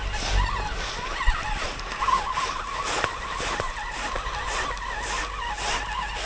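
Fishing reel being wound in, a wavering whine with faint regular ticks about twice a second. Wind buffets the microphone with a loud gust about half a second in.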